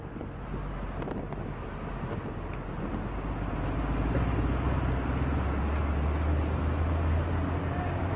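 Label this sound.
road traffic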